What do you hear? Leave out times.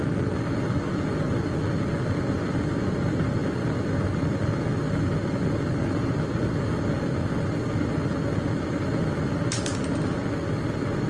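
A hand-held lighter clicks several times.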